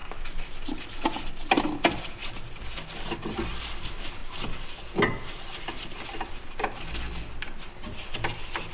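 Gloved hands working a bungee cord around a car's front strut and brake caliper: scattered light clicks, taps and rubbing as the cord and its hooks catch on metal parts, over a low steady hum.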